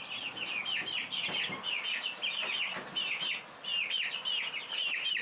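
A group of young chicks peeping: a continuous run of short, high cheeps, mostly falling in pitch, several a second and overlapping.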